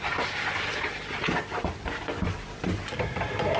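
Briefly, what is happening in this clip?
Old industrial sewing machine stitching through a leather shoe upper, running in short runs of rapid stitches with brief pauses.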